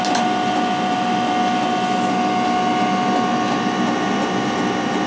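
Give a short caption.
Macintosh SE running with a steady mechanical hum of several fixed tones from its fan and drives while it copies files off an 800K floppy to a Zip 100 disk.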